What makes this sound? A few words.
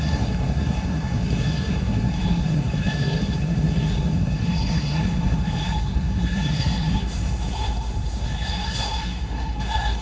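diesel locomotive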